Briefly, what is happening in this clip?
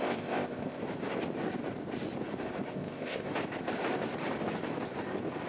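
ER2T electric train running along the line, heard from on board: a steady rumble of the running gear with wheels clicking and clattering over the rails.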